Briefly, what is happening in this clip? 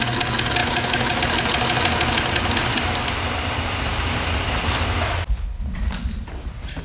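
Industrial sewing machine stitching a seam through layers of upholstery fabric at a steady speed: a fast, even run of stitches over the motor's hum.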